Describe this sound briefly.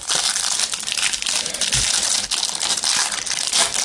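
Foil trading-card booster packet crinkling as it is taken from the box and torn open by hand.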